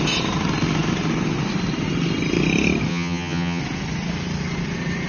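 Motorcycles running as they ride past along a busy street, over general traffic noise; the loudest pass comes about two and a half seconds in.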